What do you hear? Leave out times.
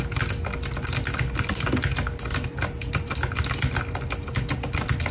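Continuous fast typing on a HUO JI E-Element Z-88 mechanical keyboard with clicky blue switches, a dense, unbroken stream of key clicks.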